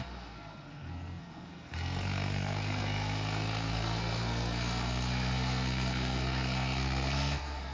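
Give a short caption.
Tractor diesel engines running hard at high revs under full load as a green John Deere and a red tractor pull against each other in a tug-of-war.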